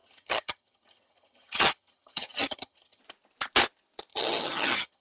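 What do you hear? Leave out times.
Packing tape being ripped off a cardboard shipping box: several short sharp tearing strokes.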